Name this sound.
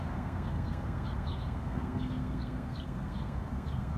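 bird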